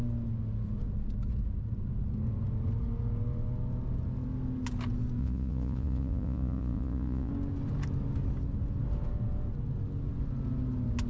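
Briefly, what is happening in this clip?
A BMW E46 330i's 3.0-litre straight-six heard from inside the cabin, held high in the revs around 5,000–5,700 rpm, its pitch dipping and climbing again as the car goes through corners, over a steady low rumble of tyres on wet tarmac.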